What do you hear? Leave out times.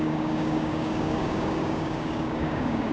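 Motorcycle engine running at road speed, its note rising and falling slowly as the throttle changes through the bends, over a steady rush of wind on the microphone.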